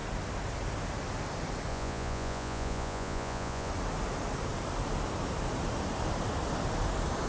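Waterfall rushing: a steady, even sound of falling water with no breaks.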